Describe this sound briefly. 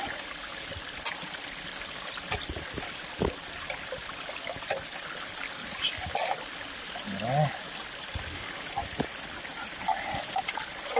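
Small forest stream trickling steadily.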